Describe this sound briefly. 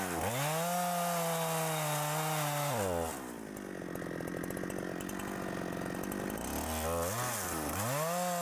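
Two-stroke chainsaw cutting into the wood of a large rain tree, its engine pitch wavering as it bogs and recovers under load.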